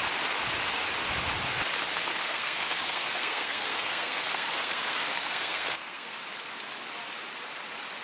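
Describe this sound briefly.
Water from a snowmelt-fed transient waterfall pouring and splashing down rock cliffs as a steady rush.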